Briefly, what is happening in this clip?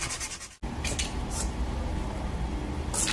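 Hand sanding the stacked leather edges of a stitched wallet with a small sanding block.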